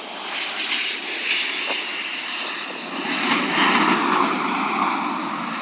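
Jet airliner's engines at high power during a touch-and-go takeoff run, a dense engine noise that swells and is loudest about four seconds in.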